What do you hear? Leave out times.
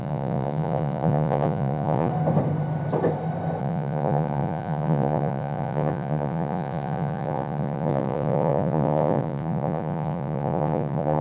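Onboard running sound of a JR West 521 series electric train with a Toshiba IGBT-VVVF inverter, running at steady speed: a constant low hum with faint steady tones above it, and scattered knocks from the wheels over the track.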